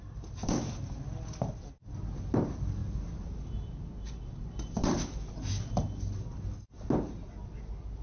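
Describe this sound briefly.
Cricket bat hitting hand-fed practice balls.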